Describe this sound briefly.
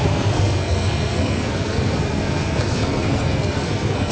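Cummins ISL9 diesel engine of a 2012 NABI 40-SFW transit bus running under way.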